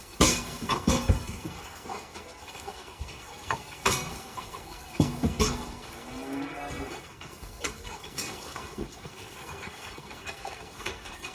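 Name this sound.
calves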